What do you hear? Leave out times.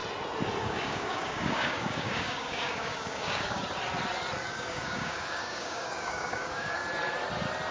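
Whine of a jet aircraft's engine flying overhead.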